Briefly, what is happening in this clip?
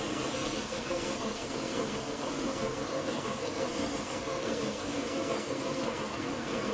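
A steady low mechanical hum with a faint even hiss and no separate clinks or knocks.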